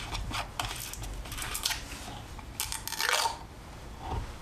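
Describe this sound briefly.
Screw cap of a plastic chemical bottle being twisted open, giving runs of crisp clicks and crackles, with a couple of dull knocks as the bottle touches the bench.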